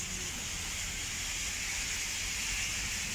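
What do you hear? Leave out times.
A car driving, heard from inside the cabin.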